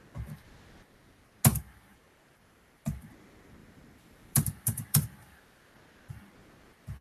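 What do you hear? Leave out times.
Typing on a computer keyboard: scattered single keystrokes with pauses between them.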